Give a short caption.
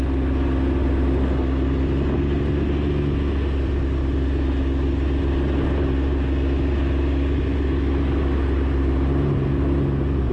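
Can-Am Ryker 900's three-cylinder engine running steadily under way.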